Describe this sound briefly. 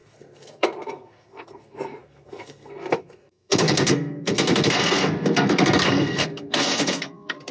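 Cordless impact driver hammering at the bolts of a motorhome's rear air-bag bracket to take them out.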